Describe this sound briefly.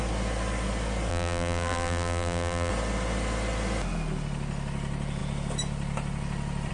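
Kubota BX25D sub-compact tractor's three-cylinder diesel engine running steadily under way.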